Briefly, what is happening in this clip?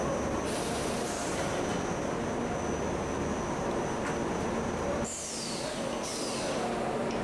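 Bodor T6A automatic-loading tube laser cutting machine running.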